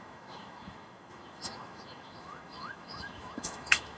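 A bird chirping: a quick run of short rising chirps starting about halfway through, over faint background noise. A sharp click near the end is the loudest sound.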